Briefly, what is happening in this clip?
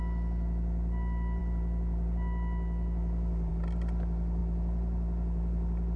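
Volvo S60R's turbocharged 2.5-litre five-cylinder engine idling steadily just after start-up, heard from inside the cabin, running to circulate fresh oil after an oil change.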